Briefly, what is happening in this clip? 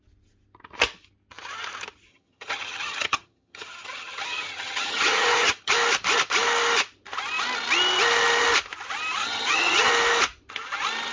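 DeWalt 18V XR brushless impact driver test-run after its trigger switch was cleaned out: the motor runs in repeated short trigger bursts, its whine rising in steps as it spins up on each pull. Quieter clicks and handling of the tool come before the runs.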